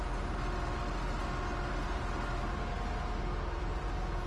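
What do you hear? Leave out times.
UTB Universal 650 tractor's four-cylinder diesel engine running steadily under load while pulling a plough.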